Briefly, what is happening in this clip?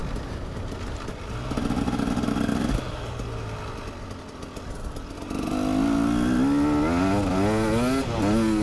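KTM EXC 300's single-cylinder two-stroke engine being ridden, its pitch climbing and falling in repeated sweeps as the rider works the throttle.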